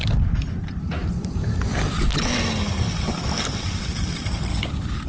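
Low rumble of wind and sea water lapping around a wooden fishing platform, with two light knocks, about half a second and two seconds in.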